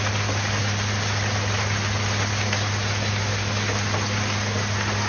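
Light rain falling steadily, with a steady low hum underneath.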